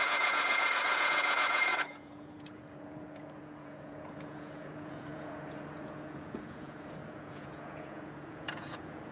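The three-cylinder two-stroke engine of a 1987 Johnson 70 hp outboard, turned over on its electric starter for a cold compression test of cylinder three: a steady, even cranking whine that stops abruptly about two seconds in. A faint steady hum remains afterwards.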